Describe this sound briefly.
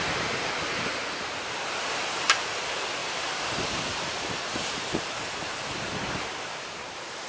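Ocean surf breaking and washing in over rocks and sand, a steady rushing noise.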